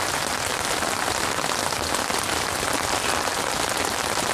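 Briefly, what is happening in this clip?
Steady rain falling on open water.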